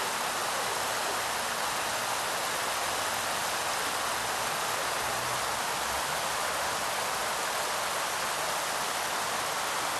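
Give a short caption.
Water cascading down a sloping artificial waterfall wall and splashing into the pool at its foot: a steady, even rushing.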